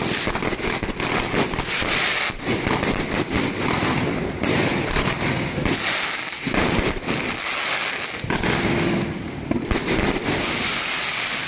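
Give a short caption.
The four fireworks of a consumer set fired all at once: a dense, unbroken barrage of launches, bangs and crackling aerial bursts.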